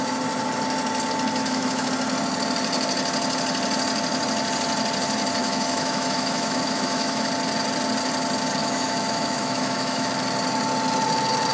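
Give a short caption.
Bomar Individual 510.330 GA automatic horizontal metal-cutting bandsaw running in automatic mode, with a steady whine throughout.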